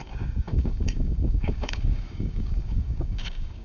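Uneven low rumble of wind buffeting the microphone, with a few sharp clicks and brief fragments of a voice near the start and end.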